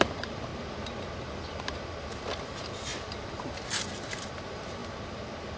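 Steady background noise with a few light clicks and knocks of handling. The sharpest comes just after the start and fainter ones follow about two and a half, three and four seconds in.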